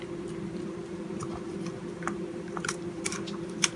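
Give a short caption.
Corgi puppy gnawing on a hard bone-shaped dog biscuit: irregular crisp crunches and clicks of teeth on the biscuit.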